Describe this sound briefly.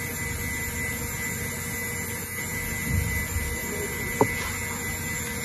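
Steady hum from a 1996 IBM PC Server 315 booting.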